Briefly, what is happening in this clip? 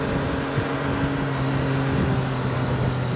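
Triumph Street Triple RS's 765 cc three-cylinder engine pulling away from a standstill.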